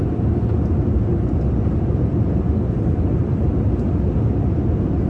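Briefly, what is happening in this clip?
Steady cabin noise of a Boeing 787-9 Dreamliner in cruise: a deep, even rush of airflow and engine noise that does not change.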